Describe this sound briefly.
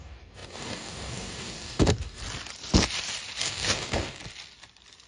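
A thin plastic carrier bag rustling and crinkling close to the microphone as it is handled, with several sharp crackles.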